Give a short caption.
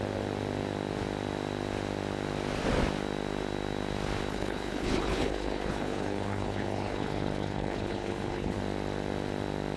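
Small FPV quadcopter in flight: a steady buzzing whine made of several tones that shift up and down in steps, with a few brief swooping surges.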